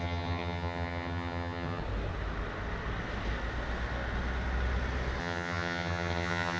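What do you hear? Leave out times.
Street traffic.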